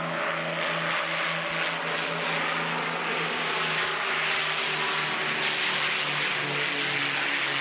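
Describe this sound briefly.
Avro Lancaster bomber's four Merlin V12 piston engines running in a low fly-past, a steady propeller drone with a pulsing beat from the engines running slightly out of step.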